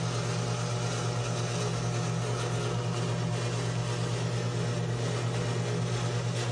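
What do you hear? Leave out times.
La Marzocco Linea Mini espresso machine's rotary pump running through a shot extraction: a click of the brew paddle.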